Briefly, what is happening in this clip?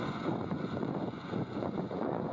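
Hand-held electric starter spinning a model aircraft's small engine, which does not catch.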